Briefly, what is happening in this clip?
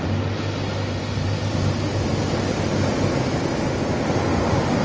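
Ocean surf breaking and washing up a sand beach.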